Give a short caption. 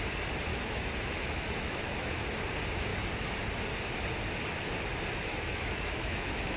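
Fountain water pouring over concrete blocks: a steady, unbroken rush of falling water.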